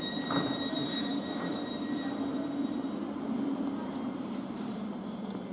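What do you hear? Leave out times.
Thameslink Class 700 electric train standing at a platform, its onboard equipment giving a steady low hum.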